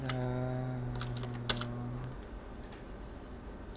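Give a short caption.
Computer keyboard typing, irregular key clicks.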